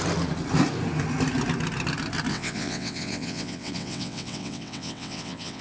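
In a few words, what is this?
car engine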